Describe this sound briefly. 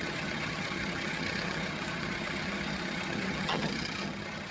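Backhoe loader's diesel engine running steadily.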